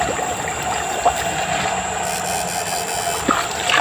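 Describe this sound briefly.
Shallow ditch water trickling.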